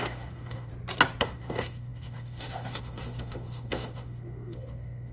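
A few sharp plastic clicks and scratches as a blade scores and snaps pieces of a clear polycarbonate RC car body, the loudest just after the start, over a steady low hum.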